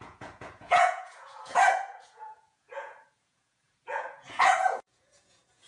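A dog barking: loud single barks about one and two seconds in, a softer one near three seconds, then a louder burst of barks a little past four seconds.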